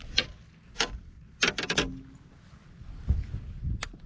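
Sharp clicks and knocks of fishing gear being handled on a small boat: single clicks about half a second and a second in, a quick run of four or five about two seconds in, and one more near the end, over a low rumble.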